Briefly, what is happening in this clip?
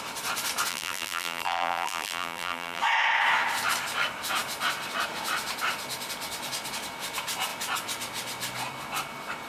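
A bully-type dog panting.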